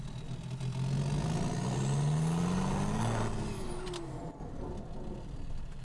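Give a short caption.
BMW E39 530d's straight-six diesel engine running as the car is driven slowly.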